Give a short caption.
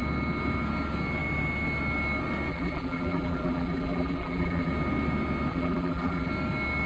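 Helicopter in flight heard from inside the cabin: a steady, loud drone of engine and rotors with a steady high whine over it.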